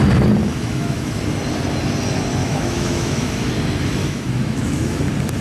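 A lifted Ford mud truck's engine running loud in the mud, cut off suddenly about half a second in by a quieter, steady drone of distant engines and outdoor noise.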